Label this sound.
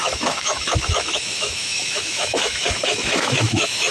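tapping knife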